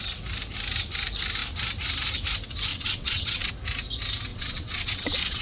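Outdoor ambience by a pond: a steady high-pitched rasping hiss with fast pulses, over a low rumble of wind on the microphone.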